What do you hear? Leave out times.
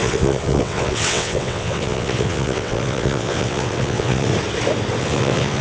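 Wind gusting across the microphone over choppy open water, with waves splashing around the boats. A low steady hum comes and goes.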